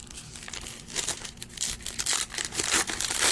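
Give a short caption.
Stack of cardboard trading cards flipped through and sorted by hand.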